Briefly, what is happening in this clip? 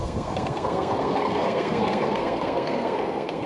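Miniature steam locomotive and its wagons running past close by.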